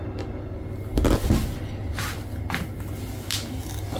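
A shrink-wrapped cardboard box being handled on a table: a thump about a second in as it is set down or knocked, then a few short crackles and taps from the plastic wrap and cardboard under the hands, over a steady low hum.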